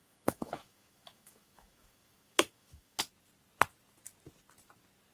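A series of short, sharp clicks or snaps, irregularly spaced: a small cluster about half a second in, then three louder single clicks about two-thirds of a second apart, and a couple of faint ones after.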